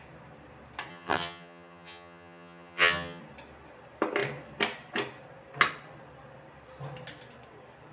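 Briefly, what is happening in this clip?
Irregular sharp clicks and knocks, about a dozen, from hands handling things at a kitchen counter.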